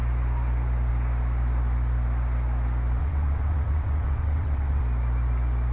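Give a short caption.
Steady low electrical hum with a constant hiss, with faint, short high-pitched chirps scattered through.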